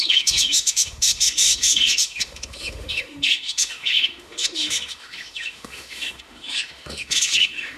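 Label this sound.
budgerigar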